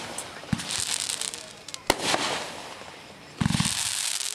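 Rain Maker 500-gram consumer firework cake firing: sharp shots about every one to two seconds, each followed by a crackling hiss as the stars burn out, and a heavier launch thump near the end as the next shell goes up.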